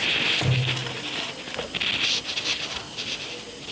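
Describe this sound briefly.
Handling noises on a desk.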